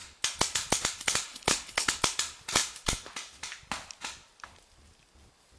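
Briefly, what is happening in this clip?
Paintball markers firing in rapid strings of sharp pops, four runs of shots with short pauses between.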